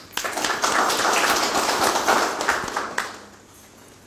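Audience applauding for about three seconds, then fading out near the end.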